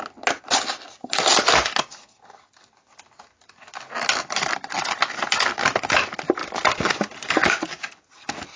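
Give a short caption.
Toy packaging being opened by hand.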